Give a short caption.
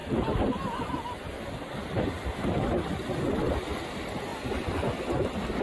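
Wind buffeting the microphone in irregular gusts at the shoreline.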